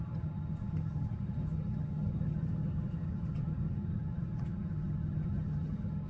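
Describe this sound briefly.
Steady low hum heard inside the cabin of an Airbus A321 on the ground.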